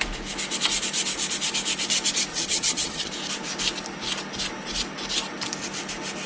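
Sandpaper rubbed back and forth in quick, even strokes over a plastic model kit's hull, smoothing down filled and puttied seams.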